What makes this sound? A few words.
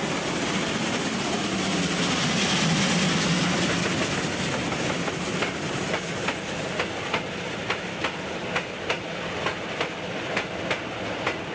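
freight train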